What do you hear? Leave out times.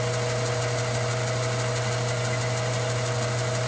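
Milling machine running steadily as an end mill cuts a port into a metal shotgun muzzle brake tube.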